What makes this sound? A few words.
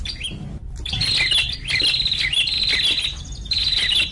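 bird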